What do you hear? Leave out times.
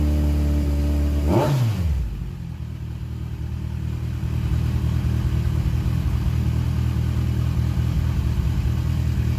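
Kawasaki Z1000 Sugomi's inline-four running through an Akrapovic megaphone exhaust: steady idle.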